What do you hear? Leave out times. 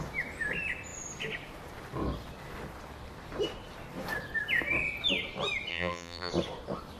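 Wild boar making short grunts and snuffles as it roots with its snout in the dirt.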